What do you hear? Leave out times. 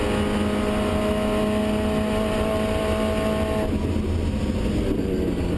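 Classic racing car's engine at racing speed, heard from inside the cockpit.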